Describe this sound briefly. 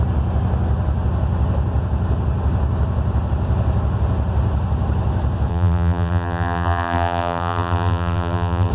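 Truck engine idling steadily, a low rumble heard from inside the cab.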